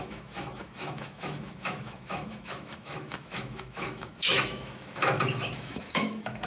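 Hands unscrewing a fitting at an SCBA air cylinder's valve inside a compressor fill station, then handling the yellow fill hose: rubbing and scraping with many small clicks, and one sharp knock about four and a half seconds in.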